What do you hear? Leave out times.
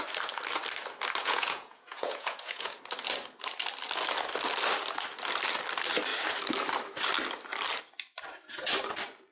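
Plastic packaging crinkling as it is handled: a clear plastic bag around a graphics-card support bracket and a metallic anti-static bag, in irregular bursts with short pauses.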